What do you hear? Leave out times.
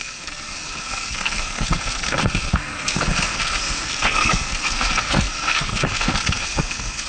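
Mountain bike riding down a dirt singletrack, heard from a camera mounted on the bike: tyres rolling over dirt and leaf litter, with frequent clicks and rattles from the bike over bumps.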